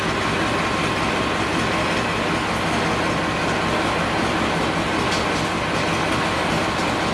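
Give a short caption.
Class 14 diesel-hydraulic locomotive's engine running steadily at the head of its coaches.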